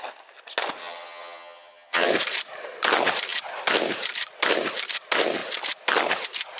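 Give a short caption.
Gunfire: a few faint clicks.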